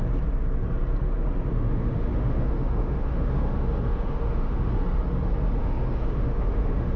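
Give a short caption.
Suzuki Alto cruising at a steady highway speed: an even engine drone and tyre-on-road noise heard from inside the cabin.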